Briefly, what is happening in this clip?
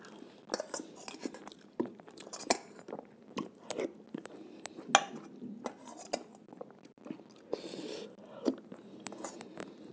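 Close-up eating sounds of a person chewing roti and chicken curry, with many small wet clicks and crunches.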